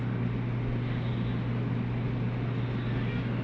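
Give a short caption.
Steady low hum under an even hiss, unchanging throughout, with no distinct events.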